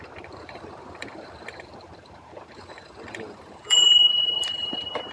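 Bicycle bell struck once about three and a half seconds in, a bright single-note ring that fades over about a second and a half. Before it, the faint rolling noise of the bike with light clicks.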